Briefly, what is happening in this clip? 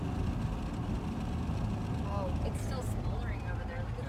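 Steady road noise inside a moving car's cabin: engine and tyre drone with a low hum.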